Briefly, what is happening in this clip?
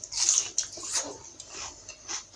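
A person chewing and biting a mouthful of rice and dal eaten by hand, close to the microphone: irregular soft mouth clicks and small crunches.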